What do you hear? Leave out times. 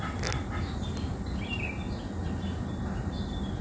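Birds calling intermittently with short high chirps, including a couple of brief rapid call series, over a steady low background rumble, with a few sharp clicks.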